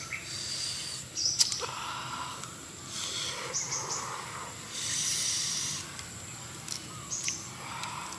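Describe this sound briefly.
Mouth sounds of someone eating grilled lobster, soft chewing and sucking.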